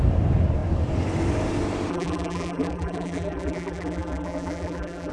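Dust-storm wind gusting against the microphone, easing about a second in into a steady hiss with a faint steady hum underneath, slowly fading.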